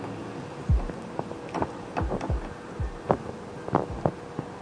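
Hot vegetable oil left in a frying pan after frying chicken, bubbling and sputtering with irregular pops and crackles, about two a second.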